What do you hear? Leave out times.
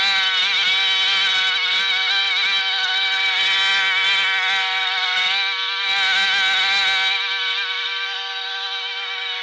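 Push lawn mower's engine running while cutting grass, with the recording sped up so it comes out as a high, buzzing drone like a bee. Its pitch wavers up and down continuously.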